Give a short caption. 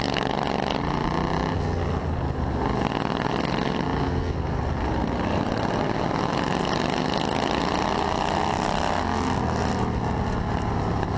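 Racing ride-on lawn mower engine heard from on board at race pace.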